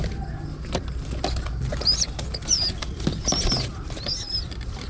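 Pigeon squabs shuffling in a straw-lined wooden nest box, with scattered light knocks and rustles. From about two seconds in come a few short, high, wavering squeaks.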